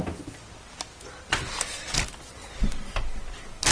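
A clear plastic bag wrapped around a cordless circular saw rustles and crinkles as it is handled, with scattered light knocks and clicks. The crinkling turns loud near the end.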